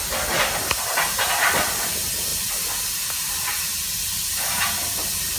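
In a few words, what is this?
steam locomotive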